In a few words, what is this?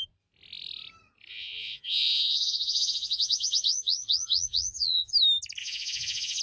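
canary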